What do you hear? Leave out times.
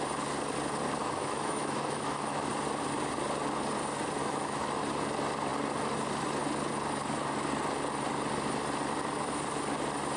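MBB-BK117C2 (EC145) medical helicopter's twin turbine engines and main rotor running steadily on the ground, rotors turning, with a steady high turbine whine over the rotor and engine noise.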